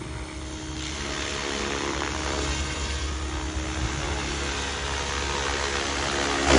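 SAB Goblin RAW 500 electric RC helicopter flying low: steady drone of the spinning rotor blades and motor. About six and a half seconds in there is a brief, louder rush of blade noise as it swings close.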